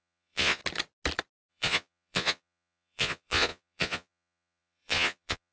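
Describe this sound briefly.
Computer keyboard keystrokes: about two dozen short clicks in irregular clusters, like someone typing a username, with dead silence between them.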